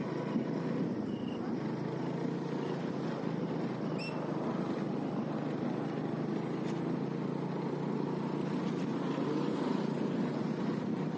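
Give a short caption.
A motor vehicle engine running at a steady pace: an even, dense drone with no revving.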